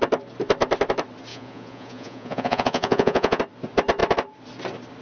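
A mallet knocking plywood side pieces down into the box-joint slots of a plywood base, in rapid runs of sharp knocks with short pauses between, four runs in all, over a faint steady hum.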